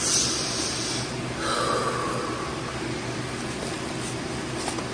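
A woman's annoyed sigh, a hissing breath out, followed by a second softer breath, then a few small clicks of cardboard pudding boxes being handled over a steady low room hum.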